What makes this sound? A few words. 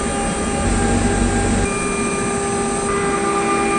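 CNC router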